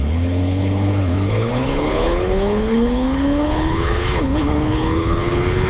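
Kawasaki Ninja ZX-6R's inline-four engine idling, then launching hard from a standstill and accelerating. Its pitch climbs steadily and dips briefly at each upshift, about a second in and again about four seconds in.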